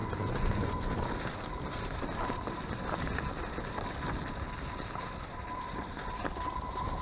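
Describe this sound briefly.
Kona mountain bike rolling over a rough, frozen trail: steady tyre noise with frequent rattles and knocks as it jolts over bumps, and a thin steady whine throughout.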